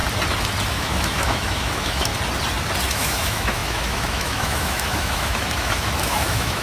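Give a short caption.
Rain falling: an even hiss with scattered faint drop ticks.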